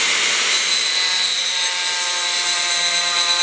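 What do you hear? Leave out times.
Electric saw running steadily as it cuts through the car's 12 V battery tray, a loud motor whine over the cutting.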